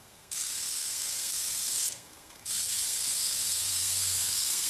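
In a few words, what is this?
spray paint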